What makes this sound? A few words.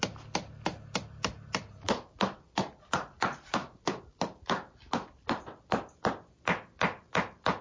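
hammer on wood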